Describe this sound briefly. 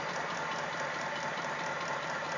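A 5-inch gauge model of the Lion locomotive, with slip-eccentric valve gear, running on compressed air on a rolling road.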